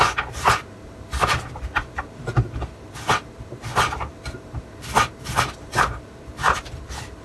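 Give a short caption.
Kitchen knife slicing waxy salad potatoes on a wooden chopping board.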